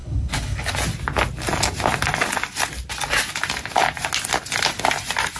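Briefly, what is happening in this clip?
Glossy tape-covered paper squishies being handled and squeezed, crinkling and rustling irregularly, with a few soft knocks as they are set down or bumped together.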